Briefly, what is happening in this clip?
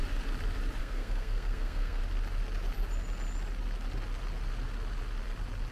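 Heavy rain on a wet city street with road traffic.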